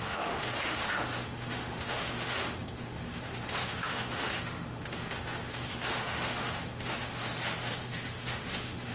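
Irregular plastic rustling and handling noise as a plastic-wrapped aluminium travel tripod is drawn out of its padded travel case, over a faint low steady hum.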